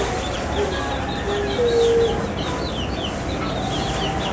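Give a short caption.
Domestic chickens clucking in short runs of notes, with a steady scatter of high chirps and peeps from the flock. A low rumble comes and goes a few times.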